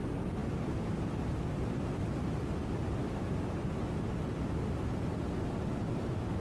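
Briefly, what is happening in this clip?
Whitewater river rapids rushing, a steady, dense wash of water sound like white noise.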